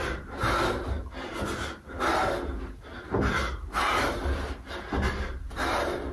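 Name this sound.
breathing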